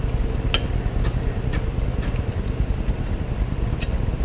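A socket and ratchet on the new exhaust manifold's bolts, giving about seven faint, irregularly spaced metallic ticks over a low steady rumble.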